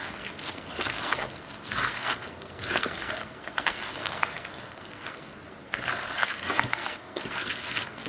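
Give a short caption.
Spatula stirring chopped apples through whipped cream in a glass bowl: a run of irregular wet stirring strokes.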